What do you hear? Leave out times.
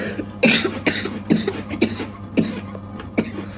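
A boy's short, cough-like bursts of breath as he tries to hold back laughter.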